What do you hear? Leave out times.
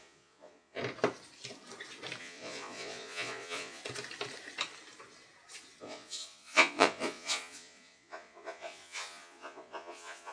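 Small screwdriver and gloved hands working on a ThinkPad X230's touchpad bracket and plastic palm rest: irregular small clicks, taps and light rattles of screws and plastic parts.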